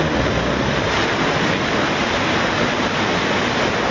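New Shepard booster's single BE-3 hydrogen-oxygen rocket engine firing at liftoff: a steady rushing noise.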